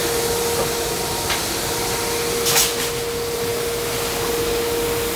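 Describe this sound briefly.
Industrial belt sander running with a steady hum and noise as reclaimed wood flooring boards feed across its abrasive belt. A few sharp knocks come at irregular intervals.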